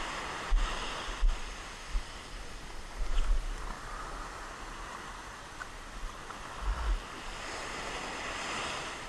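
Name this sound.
surf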